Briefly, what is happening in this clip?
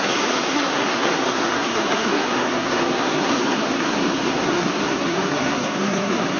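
Small gas engine of a portable bandsaw sawmill running steadily under load while the saw head is pushed along a log and the band blade cuts through it.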